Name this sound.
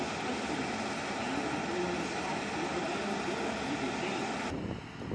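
machinery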